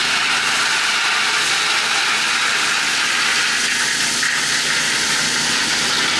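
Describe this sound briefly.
Dump truck's engine suddenly running up to drive the hydraulic hoist as the bed tips.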